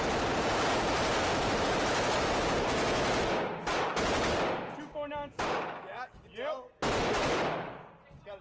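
Heckler & Koch UMP submachine gun in .45 ACP firing a sustained full-auto burst of about three seconds, then several separate shots. Each shot echoes off the walls of the indoor range.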